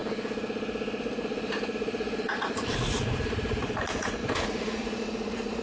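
Sharp metal clicks and a clunk as a motorcycle's locking fuel-tank cap is shut and its key turned: a couple of light clicks about two and a half seconds in, then louder clicks and a clunk between about three and a half and four and a half seconds in, over a steady low hum.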